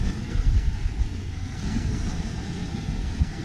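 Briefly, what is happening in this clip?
Small waves washing up on a sandy shore, their hiss swelling a few times as the wash comes in, under a low rumble of wind buffeting the microphone.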